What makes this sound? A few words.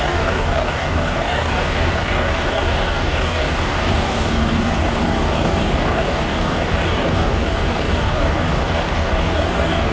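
truck engine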